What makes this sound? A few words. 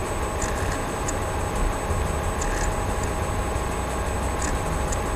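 room tone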